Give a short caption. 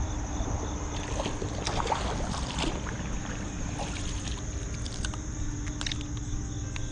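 A hooked striped bass thrashing and splashing in shallow river water while it is reeled in and landed.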